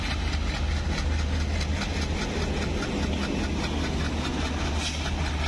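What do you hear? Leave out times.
Twin WDM-3D diesel-electric locomotives' ALCO engines running under power as they pull an express train away from the station and pass close by, with a deep, steady rumble.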